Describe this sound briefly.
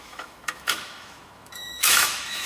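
A socket on an extra-long bar winding a locator bolt into a Mini engine's timing end: a run of light metallic clicks.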